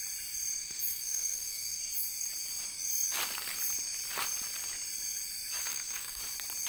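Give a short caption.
Night insect chorus, a steady high-pitched trilling.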